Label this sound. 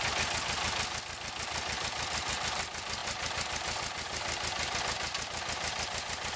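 tractor engine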